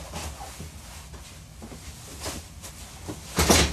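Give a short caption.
Knocks and thumps of someone struggling to step into a tight waist trainer and nearly falling.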